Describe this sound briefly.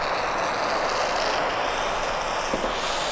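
Electric motor and propeller of an E-flite Air Tractor 1.5m RC plane whining through a low pass.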